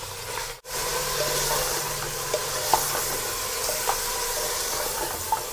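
Raw mutton pieces sizzling in hot oil while a wooden spatula stirs them, with a few light knocks of the spatula against the pan. The sound cuts out briefly about half a second in, then the sizzling comes back a little louder.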